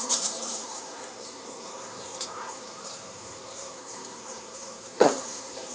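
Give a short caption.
Scattered short, high chirps of small birds over a faint steady hum.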